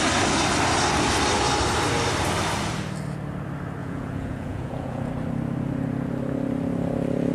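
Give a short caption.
Airbus A320 jet airliner on final approach flying past.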